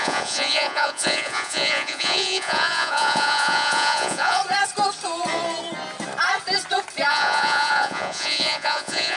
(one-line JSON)
{"title": "rynek Sienny, Białystok, Poland - Wschód Kultury - Inny Wymiar 2018", "date": "2018-08-30 16:27:00", "latitude": "53.13", "longitude": "23.15", "altitude": "147", "timezone": "GMT+1"}